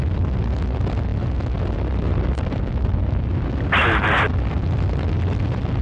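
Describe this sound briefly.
Soyuz-2.1a rocket engines running during ascent: a steady deep rumble.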